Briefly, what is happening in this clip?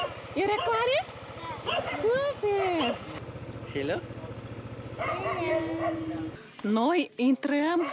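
Small motor-scooter engine idling with a rapid, even low pulse, under high-pitched voices and laughter.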